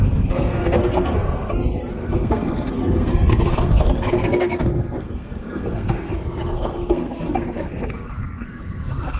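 Mountain bike riding fast down a dry, loose dirt trail: tyres scraping and crunching over dirt and gravel, the bike rattling, and wind rushing over the microphone. The low rumble eases about seven and a half seconds in.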